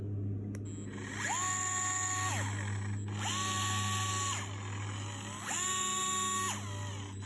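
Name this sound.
cordless screwdriver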